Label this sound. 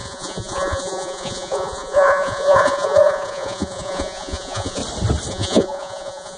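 dog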